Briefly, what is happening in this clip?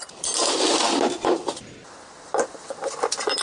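Workshop sounds from several tasks in turn: knocks and clatter of wooden boards and metal being handled and hammered.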